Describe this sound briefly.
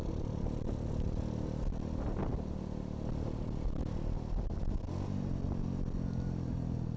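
Small motorcycle engine running while riding, with wind rushing over the microphone and road noise.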